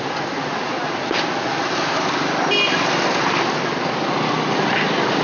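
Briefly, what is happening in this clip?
Street traffic with motorbikes passing, a steady background hum of engines and road noise.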